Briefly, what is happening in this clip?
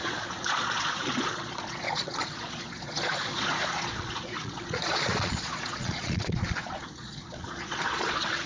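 Small waves lapping and splashing against the shore at the water's edge, in uneven surges.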